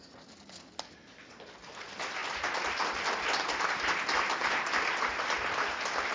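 An audience applauding: many hands clapping together, starting about two seconds in and holding steady.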